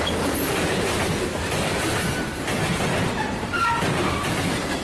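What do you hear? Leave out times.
Freight cars of a mixed freight train rolling past at speed: the steady rumble and clatter of steel wheels on the rails. The passing cars include covered hoppers, tank cars, boxcars and centerbeam flatcars.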